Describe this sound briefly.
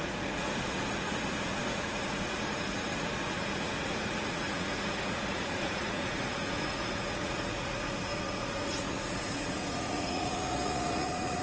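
Steady engine and airflow noise inside a small aircraft's cabin in flight, a continuous drone with several steady tones and no change in power.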